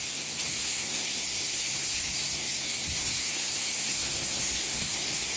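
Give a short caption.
A few knocks.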